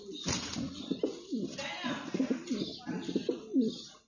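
Male Mundian pigeon cooing, a run of short low coos one after another, with a sharp knock about half a second in.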